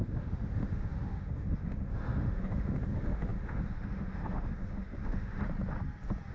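Mountain bike riding fast down a dry, rocky dirt trail: knobby tyres crunching over dirt and loose rock and the bike rattling over the bumps, with wind buffeting the microphone.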